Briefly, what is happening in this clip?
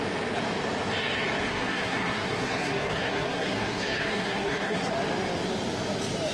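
Automatic TIG seam welding machine running during a weld.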